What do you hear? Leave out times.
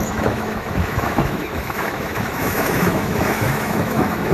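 Wind rumbling on the microphone, with irregular splashing as wild dogs and a kudu run through shallow water.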